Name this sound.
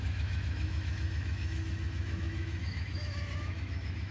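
diesel locomotive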